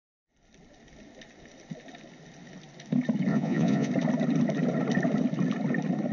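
Underwater sound through a camera housing: a faint hiss with scattered sharp clicks, then about three seconds in a loud, low bubbling rumble of a scuba diver's exhaled bubbles.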